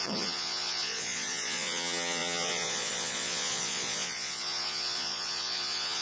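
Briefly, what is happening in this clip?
Nagawa NCG100 cordless angle grinder running at its top speed of about 7,100 rpm, its disc cutting through thin galvanized steel tube with a steady sound.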